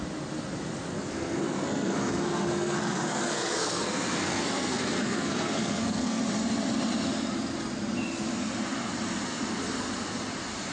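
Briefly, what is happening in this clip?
Road traffic on a busy multi-lane street.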